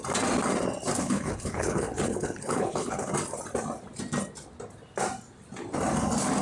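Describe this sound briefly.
Empty platform hand trolley rolling over a hard concrete floor, its casters and plastic deck rattling and clattering.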